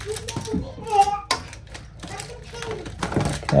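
Plastic wiring connectors and wires on an electric dirt bike being handled and unplugged by hand: a string of small clicks and rattles.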